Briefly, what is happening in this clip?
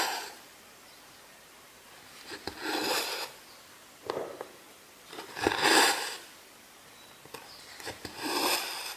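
Silk thread being drawn through cross-stitch fabric.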